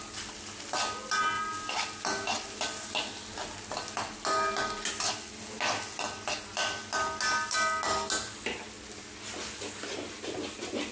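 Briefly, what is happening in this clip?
Kuey teow and yellow mee stir-frying in two woks: a steady sizzle with a metal spatula stirring and scraping through the noodles.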